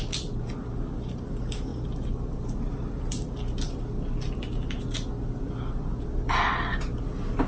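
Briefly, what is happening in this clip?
Snow crab leg shells cracking and snapping as they are broken apart by hand: many sharp, irregular cracks over a steady low hum.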